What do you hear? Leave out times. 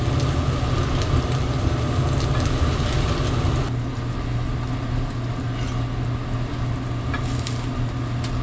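Burger-kitchen noise: a steady mechanical hum.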